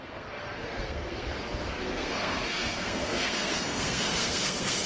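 Twin-engine widebody jet airliner passing low overhead on landing approach, gear down; its engine noise grows steadily louder as it nears.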